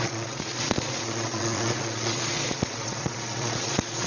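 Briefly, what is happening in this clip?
Backpack brush cutter with a TB43-type two-stroke engine running steadily while its trimmer head whips 2.4 mm nylon line through grass, giving a high hiss and a rapid scatter of ticks as the line strikes stems. The engine eases off briefly a few times.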